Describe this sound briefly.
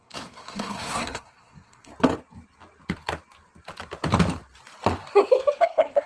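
Scissors cutting packing tape along the seam of a cardboard box: sharp clicks of the blades and a couple of longer scraping, rustling stretches as the tape and cardboard flaps give way.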